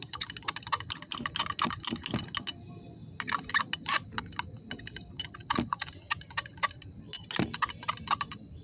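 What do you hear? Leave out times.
A metal knife blade stirring a watery mix in a drinking glass, clinking rapidly against the glass with a light ringing, in three spells separated by short pauses.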